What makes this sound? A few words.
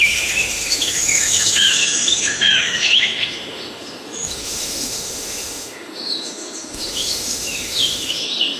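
cow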